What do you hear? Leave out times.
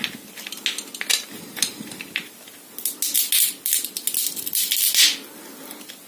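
A walnut shell half cracking under the squeeze of a pipe wrench's jaws: scattered small clicks.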